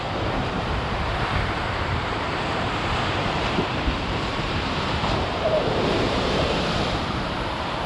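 Sea waves breaking and surging over the rocks at the foot of a cliff, with wind buffeting the microphone.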